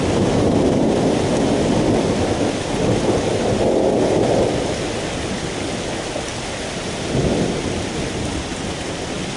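Thunder rumbling in two swells over the first five seconds, then dying away, over the steady hiss of rain.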